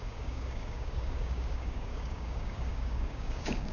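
Steady outdoor noise of a flowing creek with a continuous low rumble, and a brief click near the end.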